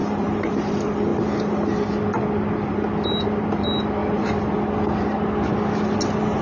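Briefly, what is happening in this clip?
A wooden spoon stirring a cornflour-thickened sauce in a pan, with scattered light taps and clicks over a steady low hum.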